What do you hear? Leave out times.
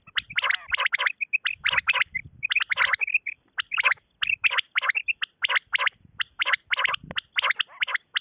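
Recorded common quail (batair) calls, played as a hunting lure: short calls fired in rapid runs with brief pauses between them, and quick strings of thin, high notes in between.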